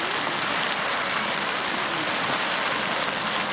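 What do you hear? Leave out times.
Jets of a ground-level park fountain spraying and the water pattering down onto the stone basin floor: a steady, even hiss of falling water.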